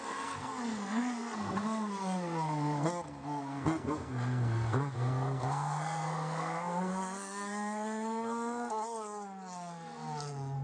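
Renault Clio R3 rally car's four-cylinder engine slowing for a hairpin: the revs fall with a few sharp cracks, bottom out, then climb hard as it accelerates away. There is a sudden drop in pitch at a gear change near the end before the revs rise again.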